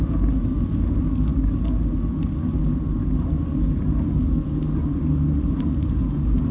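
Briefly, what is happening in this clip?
Steady wind rumble on the camera microphone, with a faint hum of tyres rolling on a wet road, as a bicycle rides along.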